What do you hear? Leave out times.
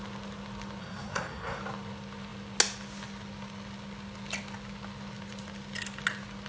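Raw eggs being cracked one after another onto rice cooking in a pan.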